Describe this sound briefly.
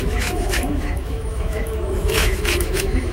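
Small knife cutting through handfuls of fresh mustard greens for saag, a run of short, irregular cutting sounds.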